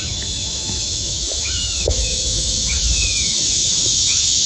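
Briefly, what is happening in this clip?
A steady, high insect drone from summer insects.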